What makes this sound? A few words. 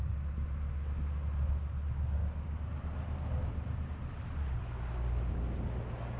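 boat engine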